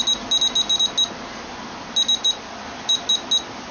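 Futaba T14SG radio transmitter beeping as its touch-sensor dial is scrolled through the menu. Short, high beeps come in a quick run over the first second or so, then in two groups of three.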